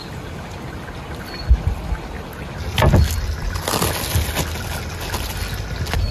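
A single sharp knock about three seconds in, then plastic cling film crinkling as it is pulled open from around a raw beef fillet.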